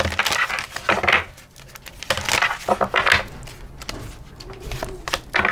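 Deck of oracle cards shuffled by hand: cards rustling and slapping together in several short bursts.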